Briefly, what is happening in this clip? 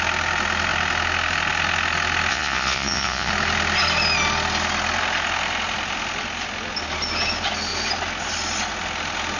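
Tracked excavator carrying an Iwafuji GP-35A forestry processor head, its diesel engine running steadily with a low hum while the hydraulics work the head on a log.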